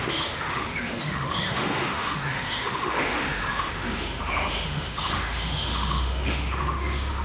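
Birds calling around an open yard: many short chirps and calls overlapping throughout.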